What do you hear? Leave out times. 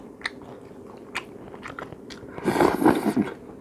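A man chewing roast beef close to the microphone.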